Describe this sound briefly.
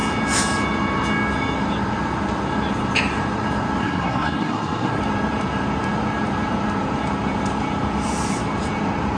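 Portland Orange Line MAX light-rail train standing at the platform, giving off a steady hum with several held tones.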